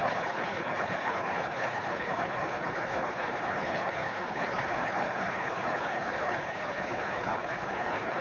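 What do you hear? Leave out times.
Steady road noise inside a car driving at highway speed: tyres on the concrete deck and wind.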